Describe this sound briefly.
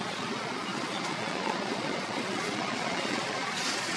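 Steady outdoor background hiss with a few faint, scattered clicks.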